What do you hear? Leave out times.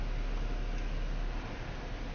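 Car engine idling, a steady low rumble heard from inside the cabin.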